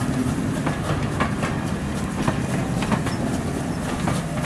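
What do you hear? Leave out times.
A railway train running on the rails: a steady rumble with frequent clicks from the wheels over the rail joints.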